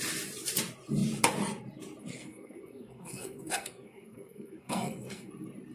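A steel spoon stirring a thick curd-and-masala mixture in a metal kadhai, scraping and clinking against the pan in irregular short knocks.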